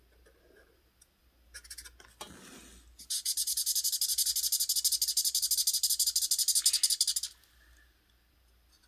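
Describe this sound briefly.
Felt-tip marker rubbed rapidly back and forth on paper, coloring in part of a drawing.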